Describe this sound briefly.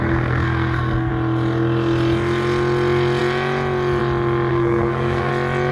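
Racing jet boat engine running hard at high revs.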